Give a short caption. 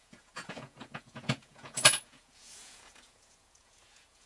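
Hot water poured faintly from a kettle into a glass teapot. After a quiet spell comes a run of sharp metallic clinks and knocks, one with a short high ring.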